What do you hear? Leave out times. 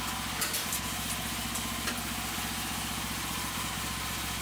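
DuroMax 16 hp single-cylinder gas engine in a Bobcat 310 skid steer running steadily.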